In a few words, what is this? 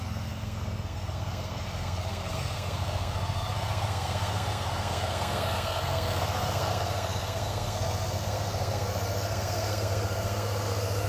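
tractor engine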